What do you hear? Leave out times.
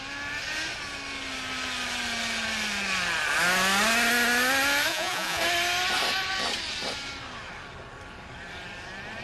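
Small two-stroke nitro engine of a Smartech RC buggy revving up and down over and over as the buggy accelerates and slows.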